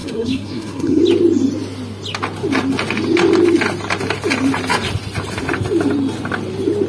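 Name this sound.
pigeon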